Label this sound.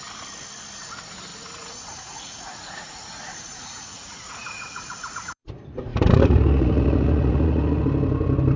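engine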